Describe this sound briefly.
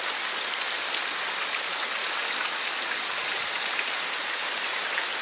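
Steady hiss of rain falling, mixed with a shallow stream running fast over bedrock, with a few light ticks.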